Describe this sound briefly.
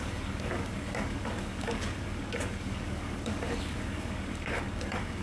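Pork asado sauce simmering in a frying pan while a plastic spoon stirs it, with scattered clicks and knocks of the spoon against the pan over a steady low hum.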